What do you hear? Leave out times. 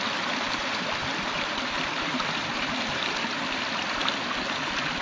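Creek water running past a beaver dam, a steady, even rush with no breaks.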